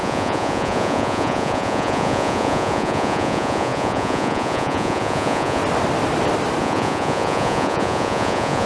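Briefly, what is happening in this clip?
Fast, turbulent floodwater rushing down a flash-flooding arroyo, a loud, steady wash of churning muddy water.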